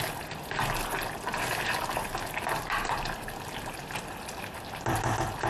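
A spoon stirring a thick turkey stew in a frying pan, scraping through the simmering sauce. A few louder knocks come near the end.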